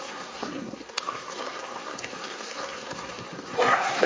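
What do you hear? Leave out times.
Swimming-pool water lapping and trickling.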